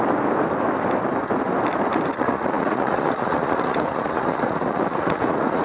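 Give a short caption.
Wind rushing over the microphone of a camera on a bicycle speeding downhill: a steady rush of noise, with scattered small clicks and rattles.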